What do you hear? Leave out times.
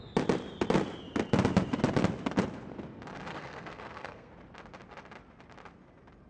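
Aerial fireworks shells bursting in a rapid volley of loud booms.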